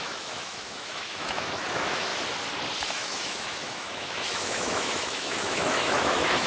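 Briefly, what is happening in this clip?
Pool water fountains splashing steadily into the pool, a continuous rushing hiss of falling water.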